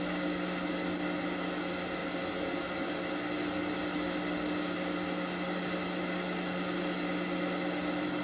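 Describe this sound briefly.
Steady hiss with a faint electrical hum and buzz, unchanging throughout: the background noise of a VHS tape playing over a silent stretch of its soundtrack.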